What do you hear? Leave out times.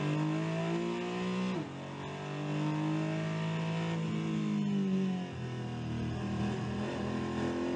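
Porsche 718 Cayman GT4 Clubsport's naturally aspirated flat-six, heard from inside the cockpit, working hard through a racing lap. Its pitch climbs steeply and drops sharply at each upshift, several times over, with rougher stretches of braking and downshifting between.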